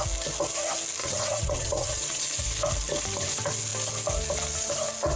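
Red curry paste sizzling in hot olive oil in a non-stick pan, with a steady hiss. A wooden spatula scrapes across the pan in quick repeated strokes, about two a second.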